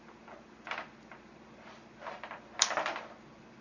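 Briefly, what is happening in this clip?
Plastic MC4 assembly wrenches clicking against an MC4 connector as its cap nut is screwed tight: a few separate clicks.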